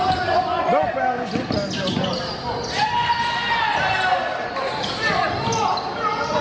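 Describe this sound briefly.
Basketball dribbled on a hardwood gym floor, with voices echoing through the large gym.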